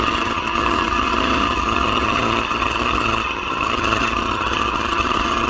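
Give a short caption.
Dirt bike engine heard up close from the rider's own bike, revving up and shifting through the gears.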